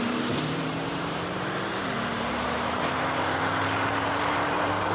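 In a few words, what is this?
car engines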